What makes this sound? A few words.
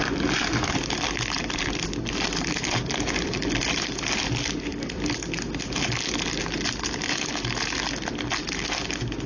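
plastic bag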